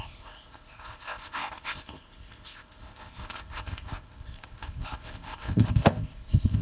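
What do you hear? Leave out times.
Cleaver blade scraping and slicing flesh off a large fish's rib bones on a wooden chopping block, in irregular rasping strokes.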